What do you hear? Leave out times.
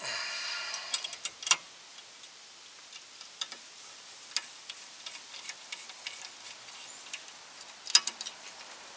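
Small metal rotor retaining screws being threaded in by hand into a brake rotor and hub: scattered light metallic clicks and ticks.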